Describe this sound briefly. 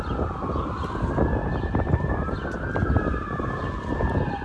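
Emergency vehicle siren sounding a slow wail.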